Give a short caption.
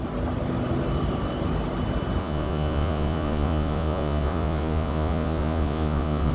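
Street traffic.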